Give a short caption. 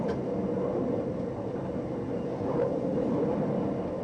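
DB Class 628 diesel multiple unit heard from its driver's cab while running along the line: a steady drone of engine and wheels on rail with a constant hum, and a few faint clicks now and then.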